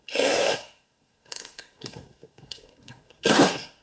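Cordless drill spinning a 152 mm hole saw into plasterboard in short spurts: two longer cuts, one near the start and one near the end, with a few brief, lighter touches between.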